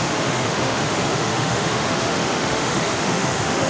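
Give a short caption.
Rushing water of a fast creek tumbling over and between boulders as whitewater rapids: a steady, unbroken rush.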